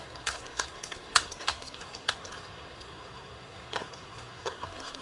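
Crisp green grapes being chewed close to the microphone: a run of irregular sharp crunchy clicks over the first couple of seconds, with another near the end.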